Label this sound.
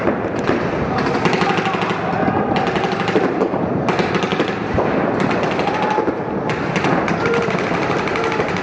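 paintball gun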